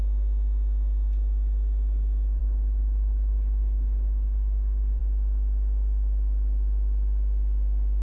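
Loud, steady low electrical hum with a few faint higher overtones, unchanging throughout: mains hum carried on the recording's audio.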